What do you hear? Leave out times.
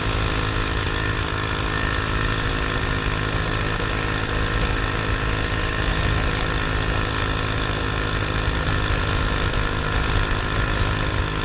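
Small motor scooter engine running while riding, holding a steady speed with an even engine note.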